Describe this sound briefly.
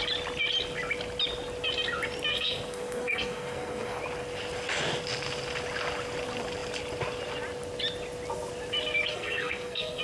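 Outdoor bush ambience of birds chirping in quick clusters of short calls, over a steady faint tone.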